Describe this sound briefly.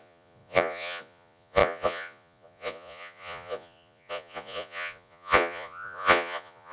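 Kitchen knife slicing a green bell pepper on a wooden cutting board.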